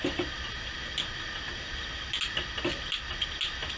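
A hand-held lighter being clicked over and over to light a candle: a string of sharp clicks, sparse at first and coming closer together after about two seconds.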